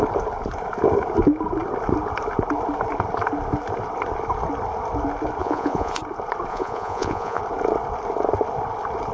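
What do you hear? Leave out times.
Water sloshing and gurgling around a camera held underwater, rising and falling unevenly, with a few sharp clicks.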